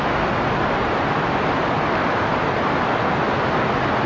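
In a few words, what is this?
river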